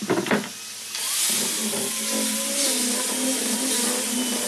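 A few sharp knocks about half a second in as the heavy wooden slab is handled on the bench. Then, about a second in, an angle grinder with a sanding disc starts and runs steadily, sanding the face of the wood.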